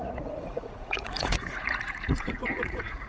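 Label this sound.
camera knock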